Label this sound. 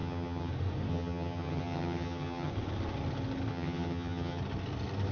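race car engine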